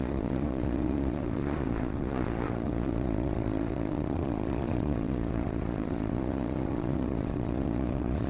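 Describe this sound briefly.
Mini bike engine running steadily at a nearly constant speed while riding, with little change in pitch.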